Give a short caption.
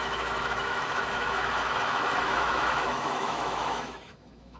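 Serger (overlock machine) running steadily at speed, stitching and trimming as it sews cotton elastic onto the edge of knit swimsuit fabric.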